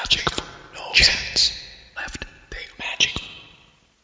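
Computer-processed baritone voice in whispered fragments: short breathy bursts with sharp consonant clicks and hissing s-sounds, about one a second, with brief gaps between them.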